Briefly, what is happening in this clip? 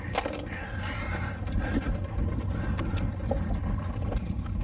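A steady low rumble on a boat at sea, with a few sharp clicks and knocks as a tool works at the mouth of a landed giant trevally on the deck, most likely unhooking the popping lure.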